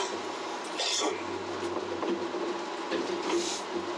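Running noise heard inside a Skyrail cabin, the rope-driven suspended car, moving along its track: a steady hum with a light knock about twice a second. A loud short rasp comes about a second in, and a fainter hiss a little later.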